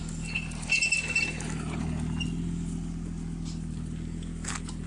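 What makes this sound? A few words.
hum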